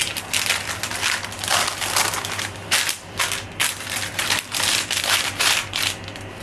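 Baking paper and plastic cling film crinkling and rustling in irregular crackles as hands fold and press them around a pizza to wrap it airtight for freezing.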